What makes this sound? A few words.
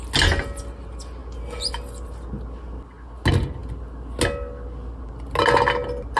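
water tap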